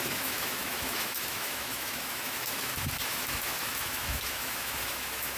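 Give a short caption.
Steady rainfall with scattered close drips ticking.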